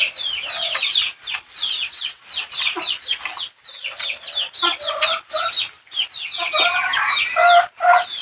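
Chickens: chicks peeping in quick, high, falling chirps throughout, with a hen's lower clucks about five seconds in and again a couple of seconds later.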